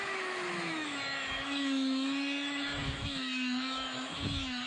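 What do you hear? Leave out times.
Corded electric die grinder whining as a 3/4-inch Saburrtooth eye-cutter burr cuts into green, frozen wood. Its pitch sags each time the burr bites in and rises again as the pressure eases.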